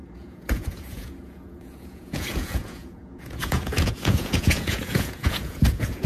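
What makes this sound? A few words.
cat tunnel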